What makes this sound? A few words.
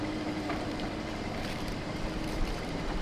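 skid steer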